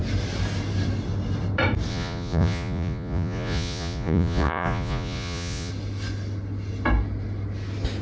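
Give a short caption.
Long thin wooden rolling pin (oklava) rolling out a thin sheet of dough on a countertop: quiet rubbing and rolling, with about six light wooden knocks spread through it.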